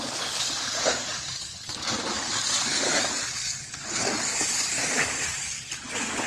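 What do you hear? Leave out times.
Shallow muddy paddy-field water splashing and sloshing in a steady rhythm.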